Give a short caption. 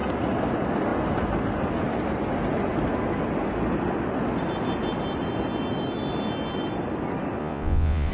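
Beirut port explosion heard from a street: a continuous rumbling roar.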